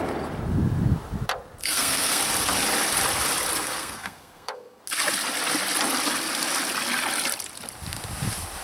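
Water pouring from a metal bucket into a plastic mixing tub, a steady gushing splash that breaks off briefly about halfway and eases as the bucket empties. A few low thumps come before the pour.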